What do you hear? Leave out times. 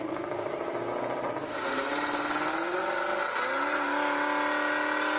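Mercedes CLS55 AMG's supercharged 5.5-litre V8 accelerating hard under full throttle, heard from inside the cabin.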